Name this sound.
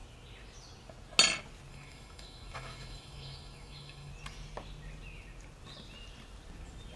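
spoon and dishes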